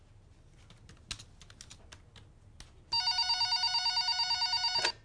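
Electric doorbell ringing for about two seconds with a fast fluttering trill, starting about two and a half seconds in and cutting off sharply, after a few faint clicks.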